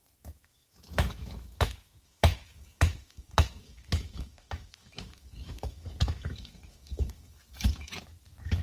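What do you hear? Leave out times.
Loose flat stones knocking and clinking against one another as they are picked up and set down by hand.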